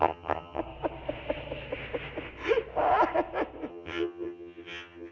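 A person laughing in short breathy pulses over a low steady hum. The sound cuts off suddenly near the end.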